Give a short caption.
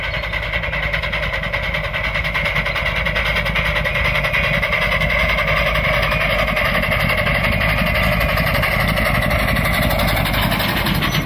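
Quarter-scale live steam locomotive, a copy of Denver & Rio Grande #268, running with its train of riding cars on 9-inch-gauge track.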